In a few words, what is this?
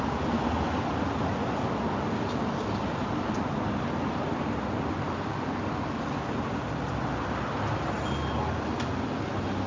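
background chatter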